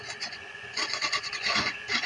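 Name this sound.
wood lathe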